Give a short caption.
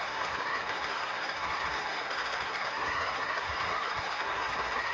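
Metal lathe running steadily with a whine and gear noise while a hand file is held against the spinning aluminium cylinder-head casting.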